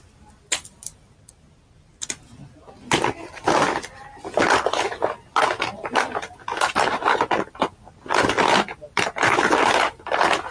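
Hands rummaging through things in a bag: irregular bursts of rustling and crinkling after a few light clicks near the start.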